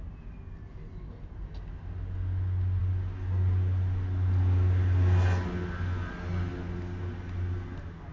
lombok street atmosphere bicycle bells